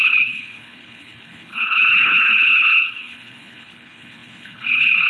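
A frog calling three times: two short calls and a longer one between them.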